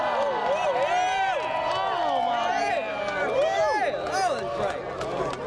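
Crowd of spectators cheering and shouting, many voices rising and falling over one another.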